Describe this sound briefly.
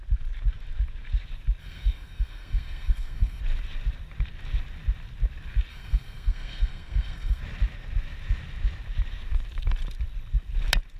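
The mountain biker's own heartbeat, a quick run of even low thuds, over a steady hiss of riding on the dirt trail.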